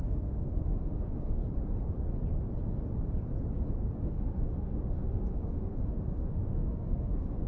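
Steady, even low rumbling noise with no distinct events, strongest in the deep range.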